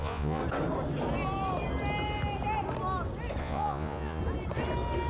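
Distant voices of players and spectators calling out at a youth football game, in short scattered shouts over a steady low rumble.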